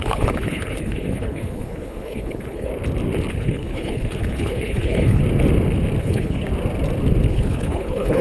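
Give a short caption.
Mountain bike riding over a dirt singletrack: tyres crunching on the dirt and the bike rattling over rough ground, with wind rumbling on the microphone. The sound is a steady, noisy rumble that swells in places.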